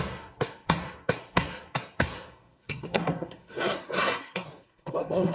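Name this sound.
hammer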